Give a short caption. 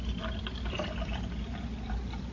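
Celery juice poured from a jug into glass bottles, with the pitch of the filling rising steadily as they fill.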